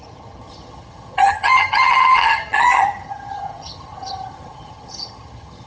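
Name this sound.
rooster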